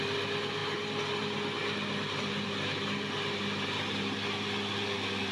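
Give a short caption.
Caterpillar D6R XL crawler bulldozer's diesel engine running steadily under load as it pushes soil and brush, with brief higher hissing now and then.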